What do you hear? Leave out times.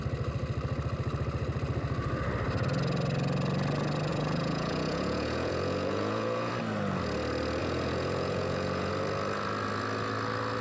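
Car engine heard from inside the cabin, idling steadily.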